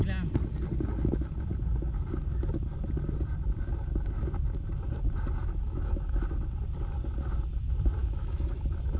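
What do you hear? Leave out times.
City street ambience: a steady low rumble of traffic and vehicle engines, with people's voices.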